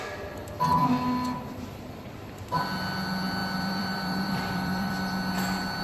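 Stepper motor of a mini CNC wood lathe whining as the X axis is jogged. A short move about a second in is followed by a steady, even whine from about three seconds in.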